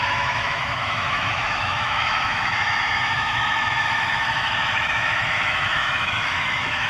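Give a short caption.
Model train DCC sound decoder playing the diesel engine sound of an Ontario Northland Northlander (ex-TEE diesel trainset) through the model's small onboard speaker as the train runs, steady and thin with no low end.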